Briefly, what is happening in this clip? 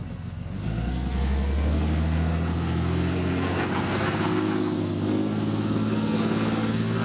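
Straight-piped 6.7 L Cummins inline-six turbodiesel of a 5th-gen Ram pickup running with a low, steady drone.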